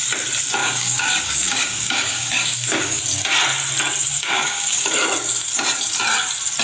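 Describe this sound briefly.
Chopped garlic and chili sizzling in hot oil in a metal pan, with a spatula scraping and knocking against the pan as it stirs them.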